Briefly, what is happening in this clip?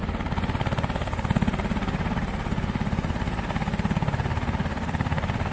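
Sikorsky UH-60 Black Hawk helicopters running, with the steady beat of the main rotors and the noise of their twin turboshaft engines, loud and continuous as one helicopter flies in low and descends to land.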